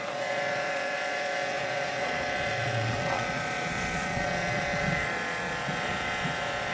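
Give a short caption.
Electric dog-grooming clippers running steadily, a buzzing hum, as they trim the hair between a dog's paw pads.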